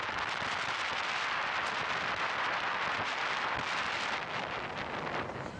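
Wind buffeting the camera microphone, a dense crackling rush that eases off about four seconds in.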